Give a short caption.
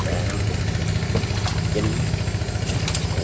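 Small engine running steadily at a low, even pulse, with scattered light clicks and knocks on top.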